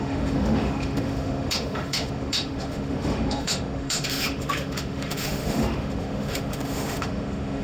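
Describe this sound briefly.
Metal rod raking through lumps of charcoal and brass castings in a fire pit.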